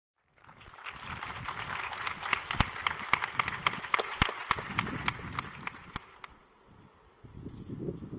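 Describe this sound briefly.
Audience applauding.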